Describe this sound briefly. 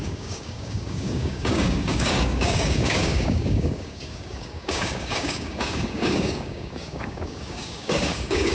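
Freight cars rolling past close by: a heavy rumble with repeated clacks of the wheels over the rail joints.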